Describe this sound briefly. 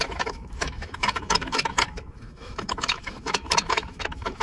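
Rear drum-brake star-wheel adjuster on a Ford F350 being turned with a brake adjusting tool, its teeth clicking in rapid, uneven ticks as the adjuster is backed off to pull the shoes in.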